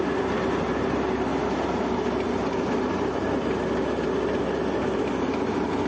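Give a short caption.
Wheat thresher running steadily while threshing wheat, a loud continuous mechanical rattle and drone.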